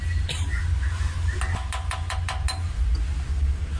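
A quick run of six or seven light, evenly spaced metallic clinks, metal tools and parts knocking together at the timing-belt end of an engine, over a steady low hum.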